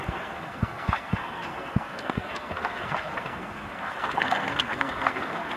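Sea water splashing and sloshing as a snorkeler swims close by, with several dull thumps in the first two seconds.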